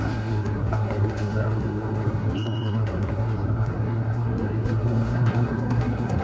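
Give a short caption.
Inside a Mercedes-Benz Citaro G articulated city bus under way: its engine runs steadily with a low hum, its note drifting up and down as the bus speeds up and slows.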